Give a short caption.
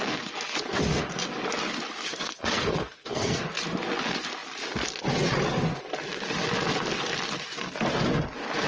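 Pink reformed gym chalk crushed and crumbled between bare hands: continuous dry crunching and crumbling of packed powder in quick clusters with brief pauses.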